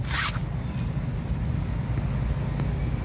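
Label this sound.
rustle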